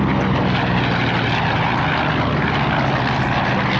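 Vought Corsair (Goodyear-built FG-1D) flying past, its 18-cylinder Pratt & Whitney R-2800 Double Wasp radial engine and propeller giving a loud, steady drone.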